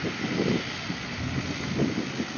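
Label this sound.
engine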